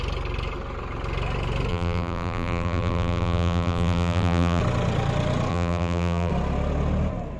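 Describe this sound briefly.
Heavy diesel engine running under load, revving up and easing off in waves.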